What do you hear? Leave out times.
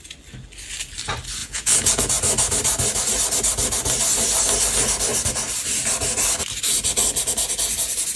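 A drawing tool rubbing across paper in steady shading strokes, stopping briefly several times.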